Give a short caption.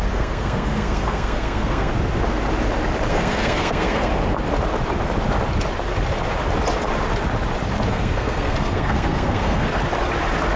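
Wind buffeting the microphone, with a steady low rumble and no clear pitch.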